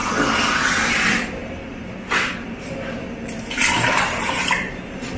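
Water pouring and splashing into an aluminium pressure cooker over potato pieces and a fish head, in two spells: a longer pour at the start and a shorter one about four seconds in, as a jug of water is emptied into the pot. A single light knock between them.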